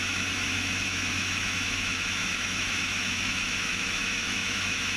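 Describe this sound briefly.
A propeller aircraft's engine and propeller running at a steady, unchanging pitch, with wind rushing over a camera mounted on the airframe.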